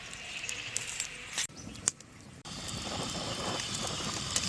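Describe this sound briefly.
Open fire of twigs and sticks burning under a banana-stem parcel, crackling with many small sharp pops.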